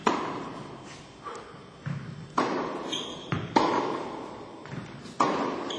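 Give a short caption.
Tennis ball hit by a racket and bouncing on an indoor court.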